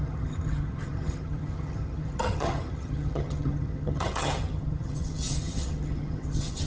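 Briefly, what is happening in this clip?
Kitchen clatter: a knife and utensils knocking and clinking.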